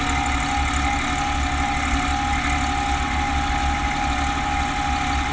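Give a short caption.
Renault 120.14 tractor's diesel engine, heard close to its upright exhaust stack.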